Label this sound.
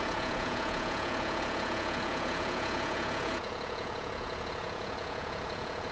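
truck engine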